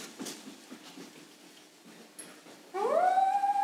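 About three seconds of near-quiet stage, then a single long howl like a dog's: it rises in pitch and then holds one note.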